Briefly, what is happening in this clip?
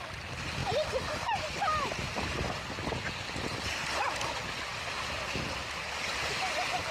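Small waves lapping steadily on a pebble lakeshore.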